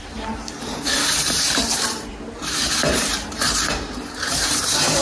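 Flower stems and spiky flower heads rustling and rubbing against each other as a hand adjusts them in a vase. The rustling comes in three spells, with two sharp clicks about three and four seconds in.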